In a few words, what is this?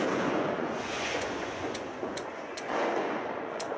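fireworks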